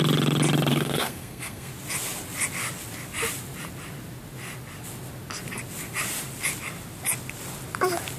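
A loud low tone drops quickly in pitch at the start and holds for about a second before cutting off. After it come a baby's faint snuffly breathing and small mouth clicks, with a brief high little vocal sound near the end.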